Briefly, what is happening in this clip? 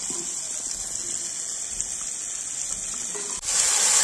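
Chicken pieces sizzling steadily as they fry in hot oil in a steel wok over a wood fire.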